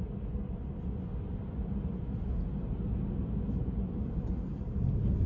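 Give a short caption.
Tyre and road rumble inside the cabin of a Tesla Model 3 on a snowy, icy highway, a steady low noise with no engine sound.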